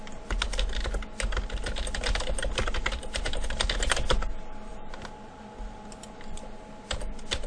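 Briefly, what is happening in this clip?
Typing on a computer keyboard.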